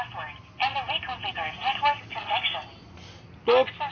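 Speech: a voice talking in short phrases, with a brief pause shortly before the end.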